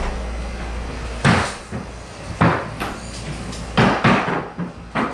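A series of sharp knocks and thumps at irregular intervals of about a second, over a low steady hum that stops about a second in.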